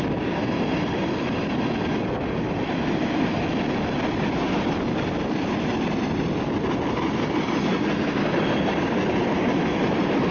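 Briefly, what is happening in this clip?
Hopper cars of a BNSF freight train rolling past at steady speed: a continuous, even rumble of steel wheels on rail.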